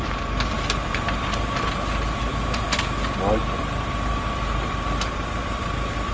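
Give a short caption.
A vehicle engine idling steadily, under a constant high-pitched tone.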